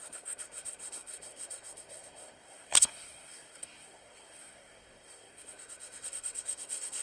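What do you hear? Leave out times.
Graphite pencil shading on paper: quick back-and-forth strokes scratching in runs with brief pauses.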